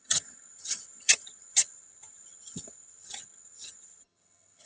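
A series of about eight sharp knocks, a tool or hands striking and digging into dry earth, each roughly half a second apart. An insect keeps up a steady high-pitched buzz underneath.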